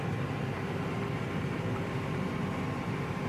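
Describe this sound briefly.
Tractor engine running steadily while towing a wide pin wheel rake, heard from inside the cab.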